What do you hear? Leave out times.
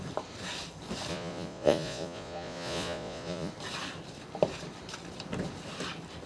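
Raw chicken drumsticks tossed by gloved hands in a plastic mixing bowl to coat them in cornstarch and rub: uneven rubbing and squishing, with a few sharp knocks.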